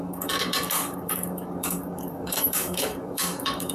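A shop press loading a front wheel bearing to push it out of its knuckle: a run of irregular sharp clicks and ticks, over a steady low hum.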